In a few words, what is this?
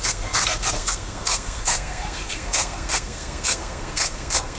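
spray can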